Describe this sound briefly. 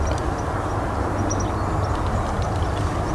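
Wind buffeting the microphone outdoors: a steady rumbling hiss.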